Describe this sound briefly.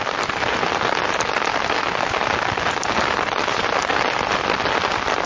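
Meat sizzling on a small tabletop gas grill, with scattered crackles and pops. Later a steady hiss cuts off abruptly, leaving the fainter crackle of a wood fire burning down to embers.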